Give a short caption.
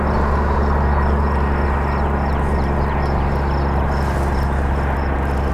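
A small motor hums steadily, with a faint fast ticking above it.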